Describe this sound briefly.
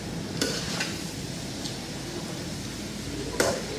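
Chicken and greens sizzling in a large metal wok while a utensil stirs them, with a steady frying hiss and scattered knocks and scrapes of the utensil against the pan.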